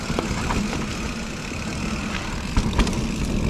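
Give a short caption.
Mountain bike descending a dirt singletrack: a loud, rushing noise of wind on the bike-mounted microphone and knobby tyres rolling over dirt, with frequent small rattles and knocks from the bike over bumps.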